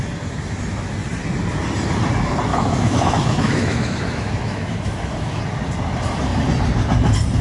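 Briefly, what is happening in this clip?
Double-stack intermodal well cars of a CSX freight train rolling past at close range.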